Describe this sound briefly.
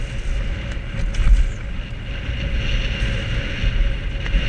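Helmet-camera audio of a mountain bike descending a dirt trail at speed: wind rushing over the microphone and tyres rolling over dirt and gravel, with the bike rattling and a few heavier thumps over bumps.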